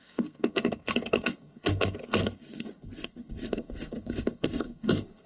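Irregular clicks and light taps of hands handling wiring, plastic connectors and parts in a foam RC jet's fuselage bay, loudest about one and a half seconds in and again near the end.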